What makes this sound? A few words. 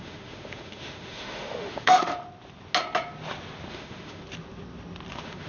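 gear bag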